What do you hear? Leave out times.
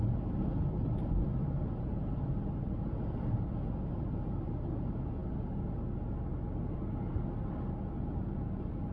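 Steady road noise of a car driving at highway speed: tyre rumble and engine running together.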